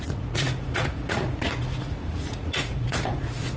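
Tarot cards being shuffled by hand: about ten crisp card snaps and flicks, irregularly spaced, as the next card is drawn from the deck.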